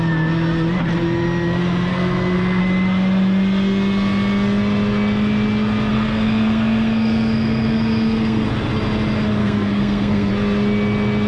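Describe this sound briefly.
Skoda Fabia Rally 2's turbocharged 1.6-litre four-cylinder engine, heard from inside the cabin at full throttle.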